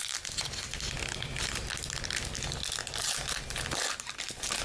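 Plastic wrapper of a Bowman baseball card pack being torn open and crinkled by hand: irregular crackling rustles, loudest about three and a half seconds in.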